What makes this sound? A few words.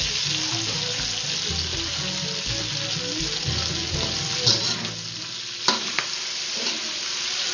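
stir-frying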